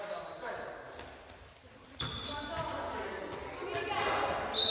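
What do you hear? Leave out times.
A basketball bouncing on a gym floor during play, with voices calling out, all echoing in a large hall.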